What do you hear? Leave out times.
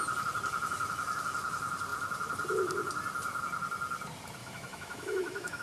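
Animal calls.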